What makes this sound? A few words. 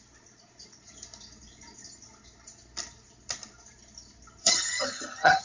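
human voice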